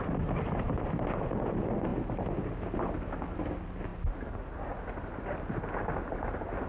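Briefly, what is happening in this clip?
Several horses galloping.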